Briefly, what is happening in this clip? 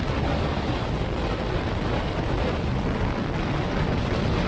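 Wind rushing over the microphone of a moving Yamaha NMAX scooter, with the scooter's engine and road noise running underneath.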